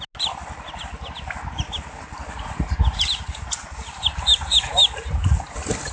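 Muscovy ducklings peeping: short, high, falling peeps in quick runs, thickest around the middle, over a low rumble.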